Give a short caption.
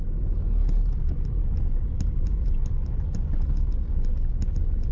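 Car engine labouring up a steep hill, a heavy steady low rumble heard from inside the car.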